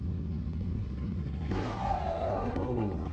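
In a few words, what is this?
motorcycle engine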